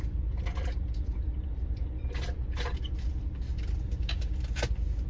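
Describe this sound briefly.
Steady low rumble of road traffic and vehicle engines.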